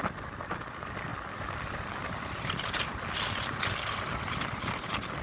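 Motorcycle running steadily while being ridden, with rushing wind on the microphone and a few short knocks about halfway through.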